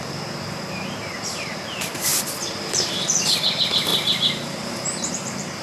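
Marmosets calling in the canopy: a few short rising chirps, then a quick run of about eight high notes and a brief higher twitter. A steady high insect drone and a low rumble lie underneath, with one sharp click about two and a half seconds in.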